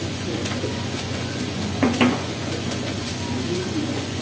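Onion sizzling in hot mustard oil in a pan, a steady frying hiss, with a few light clicks; the loudest comes about two seconds in.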